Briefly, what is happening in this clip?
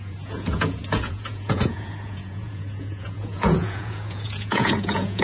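Water jetting under system pressure from an open quarter-turn drain valve on a heating system's magnetic filter into a plastic bucket.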